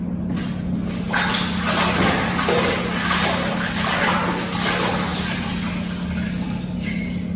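A rough hissing, rubbing noise lasting about five seconds from a stainless-steel display counter being wiped down, over a steady low hum.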